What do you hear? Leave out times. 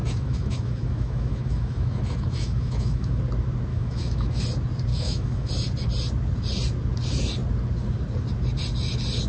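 Graphite pencil scratching across a large sheet of drawing paper in short, irregular strokes.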